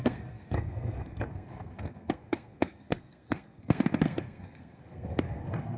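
Aerial fireworks shells bursting: a string of sharp bangs over a low rumble, with a dense rapid volley about four seconds in, then thinning out and fading near the end.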